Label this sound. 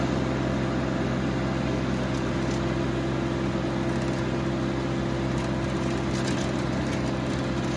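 skid steer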